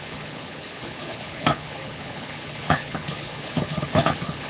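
Glasswool being packed by hand into the steel pipe of a motorcycle exhaust silencer: a few light scrapes and knocks of the fibre and metal being handled, more of them near the end, over a steady low hum.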